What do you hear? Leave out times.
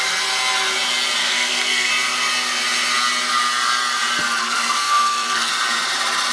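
Angle grinder cutting sheet steel.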